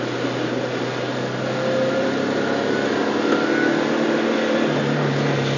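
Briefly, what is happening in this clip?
Car engine running and tyre and road noise heard from inside the cabin while driving, the engine note shifting a couple of times as the car keeps moving.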